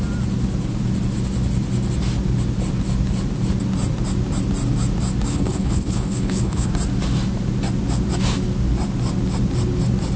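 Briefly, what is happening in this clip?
Faber-Castell Polychromos coloured pencil scratching on sketchbook paper in runs of quick, short shading strokes, with brief pauses between runs. A steady low hum lies underneath.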